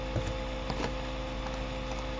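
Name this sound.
computer keyboard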